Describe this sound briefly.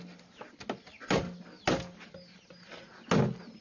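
Machete blows on green bamboo poles.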